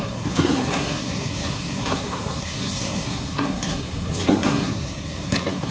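A steady low hum of room machinery with a handful of short knocks and clatters from kitchen work, the sharpest right at the start and the others spread about a second apart.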